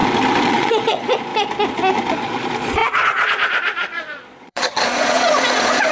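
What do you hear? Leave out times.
Cuisinart food processor running, its blade chopping whole bananas with the peels on.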